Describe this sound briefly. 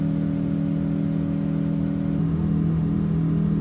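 Cabin noise of a Boeing 777-200 on the ground with its Pratt & Whitney engines running: a loud, steady drone with a rhythmic pulsing.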